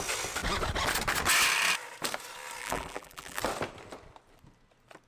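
Workshop handling noises: hard plastic parts knocked, clicked and scraped together, with a short burst of hissing noise about a second in. The knocks thin out and grow quieter toward the end.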